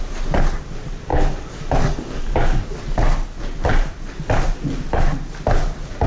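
Footsteps walking down a stairway and onto a hard floor, a steady step roughly every two-thirds of a second, each a short knock with a dull thud beneath.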